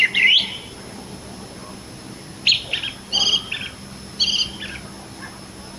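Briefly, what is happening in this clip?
Nightingale singing.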